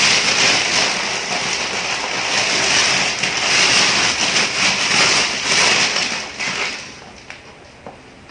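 Clear plastic bag crinkling and rustling as hands rummage inside it, stopping near the end.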